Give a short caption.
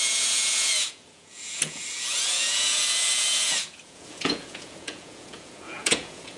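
Cordless drill-driver backing screws out of a storm door's hinge rail.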